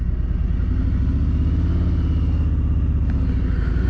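Harley-Davidson Milwaukee-Eight V-twin of a 2019 Electra Glide Standard running under way as the bike comes out of a turn, its pitch rising slightly about a second in and then holding steady.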